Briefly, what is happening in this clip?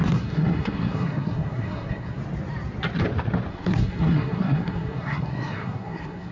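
Aerial fireworks bursting in quick succession, dozens of sharp bangs through the whole stretch.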